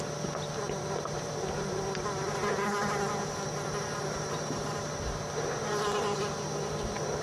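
Insect buzzing, swelling louder twice as it comes close, about three and six seconds in, over a faint steady hum.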